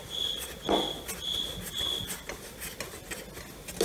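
Plastic air cleaner cover being fitted onto a Predator 212 generator engine: quiet handling rubs, one sharp click about a second in, and a smaller click near the end.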